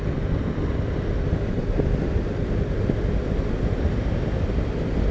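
Steady wind noise on the microphone over the engine and road noise of a BMW R1200RT motorcycle cruising at a constant speed on the open road.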